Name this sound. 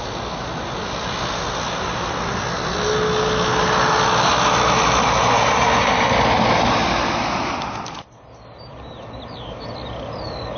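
jet engine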